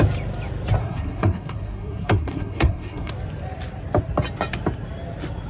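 A large curved fish knife chopping through fish on a wooden block: roughly a dozen sharp chops at an uneven pace, over a low background rumble.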